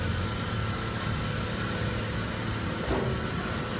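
The engine of an asphalt-paving machine running steadily at a low rumble, with a single sharp knock about three seconds in.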